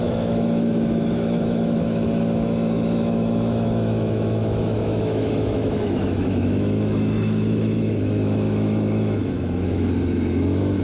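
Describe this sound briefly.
ATV engine running under way, heard from the rider's seat, its pitch stepping down and up several times as the throttle changes.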